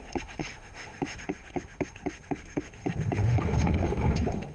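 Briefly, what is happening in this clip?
Underwater.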